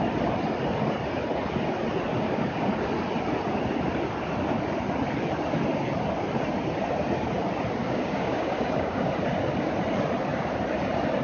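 Shallow, rocky mountain river rushing over stones and rapids: a steady, even rush of water.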